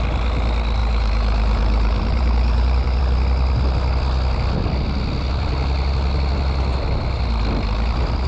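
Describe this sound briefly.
Tractor engine running steadily under a low drone while it pulls a Kelly Ryan Feed-R-Wagon feeder wagon whose conveyor is unloading feed.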